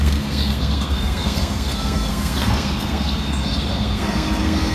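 Street ambience: a steady low rumble with small birds chirping over it, short falling chirps repeating every half second or so.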